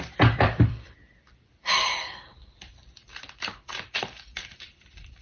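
Tarot cards being handled and slipped back into the deck, with a few sharp snaps in the first second and light, scattered card ticks through the rest. A breathy sigh comes about two seconds in.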